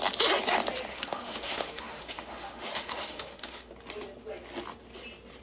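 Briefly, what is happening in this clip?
Muffled, indistinct talking mixed with scattered crinkling and crunching sounds.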